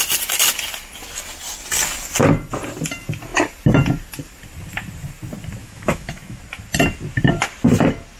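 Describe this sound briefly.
Tableware being handled and set down.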